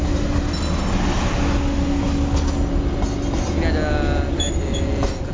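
Passenger train coaches rolling past close by: a steady low rumble of steel wheels on the rails, with a few short high-pitched wheel squeals near the end.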